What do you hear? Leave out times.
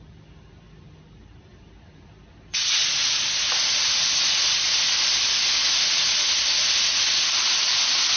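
Nitrous oxide blasting out of a nitrous kit's four open nozzle lines during a flow test.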